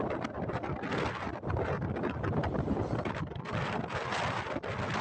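Wind rushing and buffeting hard on the microphone of a moving vehicle, with vehicle and road noise underneath.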